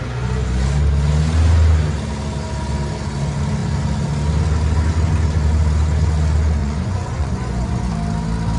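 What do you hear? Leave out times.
1963 International Harvester Scout 80's four-cylinder engine starting from cold: a few clicks and short bursts.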